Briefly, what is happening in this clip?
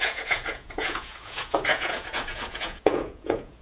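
Irregular metallic clinking and scraping as a new cast spindle assembly is handled and fitted against the steel underside of a riding mower's deck.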